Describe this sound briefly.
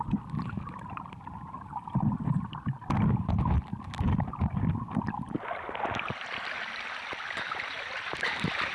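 Muffled underwater water noise heard through a submerged camera: irregular low thuds of water moving and sharp clicks and knocks against the housing.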